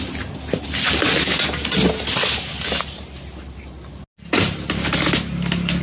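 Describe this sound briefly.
Irregular knocks, clicks and rustling scrapes as a long harvesting pole with a chisel blade pokes and pries at an oil palm fruit bunch among the fronds.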